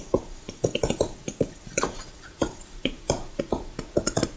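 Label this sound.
stylus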